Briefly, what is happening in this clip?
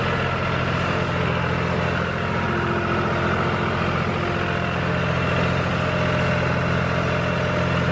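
John Deere tractor's diesel engine running steadily under way across a field, its note holding even throughout.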